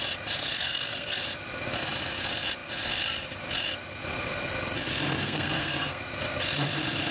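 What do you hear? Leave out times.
Hand-held turning chisel cutting a small piece of spinning wood on a lathe: a scraping cut that goes on in strokes broken by many brief pauses as the tool lifts off.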